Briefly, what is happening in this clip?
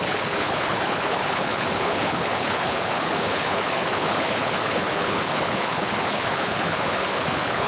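Shallow mountain stream flowing over smooth bedrock slabs, a steady rushing of water.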